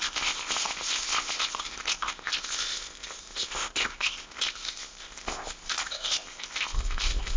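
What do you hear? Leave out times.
Close-up chewing of crispy, sweet-glazed fried chicken: irregular crunches and sticky, wet mouth clicks.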